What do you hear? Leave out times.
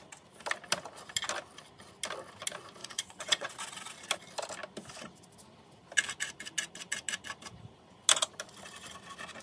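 Cotton swab scraping and clicking against the metal bobbin area and feed dogs of a sewing machine as lint is dug out: faint, irregular small scratches and ticks.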